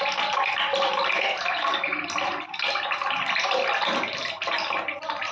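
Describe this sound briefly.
Water running and splashing steadily into a basin of water.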